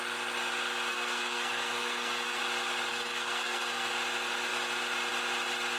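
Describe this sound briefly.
Benchtop milling machine switched on with a click, its spindle motor spinning up to a steady whine.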